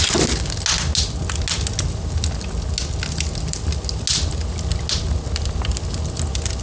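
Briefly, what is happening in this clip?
Wood logs burning in an open fireplace: a steady low rumble of flames with scattered crackles and sharp pops.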